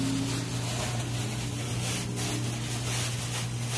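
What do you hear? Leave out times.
Plastic bag rustling and crinkling in short scattered bursts, over a steady low hum.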